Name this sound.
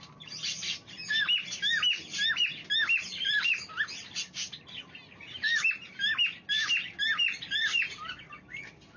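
cockatiel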